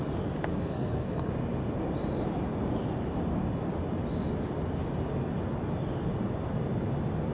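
A steady, high-pitched chorus of insects, a constant drone with a few faint short chirps, over an even background hiss.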